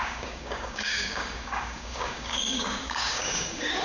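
Table tennis rally: the plastic ball clicking faintly off the rubber paddles and the table, a series of light clicks about every half second to a second.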